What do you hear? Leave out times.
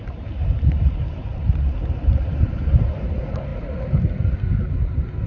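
Wind buffeting the microphone outdoors: an uneven, gusting rumble.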